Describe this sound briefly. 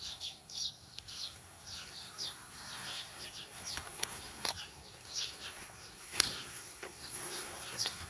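Eurasian tree sparrows chirping faintly in quick clusters of short, high chirps.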